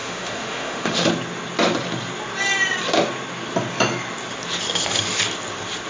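A domestic cat meowing, one call about two and a half seconds in. Around it come several short knocks and rustling from hands mixing chicken wings with flour in a steel pot.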